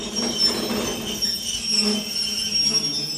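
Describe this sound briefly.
Steel wheels of a freight train rolling on the rails, heard from the open rear platform of an Erie Lackawanna caboose: a steady low rumble.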